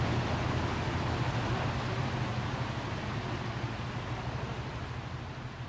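Steady rushing splash of a fountain spraying into a pond, over a low rumble, fading out gradually through the second half.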